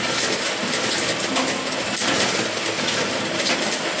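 A steady hiss with a few sharp clicks, and a bird calling faintly.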